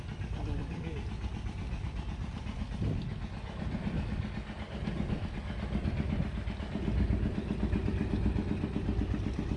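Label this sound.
engine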